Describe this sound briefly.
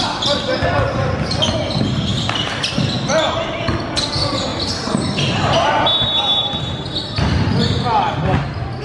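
Basketball game in a gym: the ball bouncing on the hardwood court amid players and spectators calling out, all echoing in a large hall.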